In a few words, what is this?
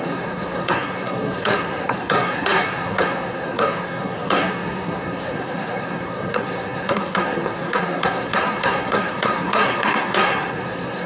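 steel wool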